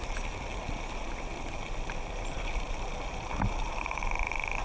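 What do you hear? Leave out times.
Hawaiian spinner dolphins calling underwater.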